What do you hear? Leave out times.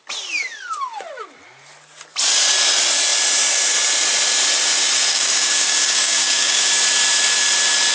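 A short falling whine.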